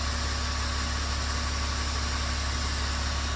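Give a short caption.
Utility boom truck's diesel engine running steadily with a low hum.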